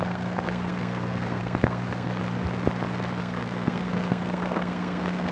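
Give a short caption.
Old film soundtrack noise: a steady low hum under a hiss, with scattered crackles and pops.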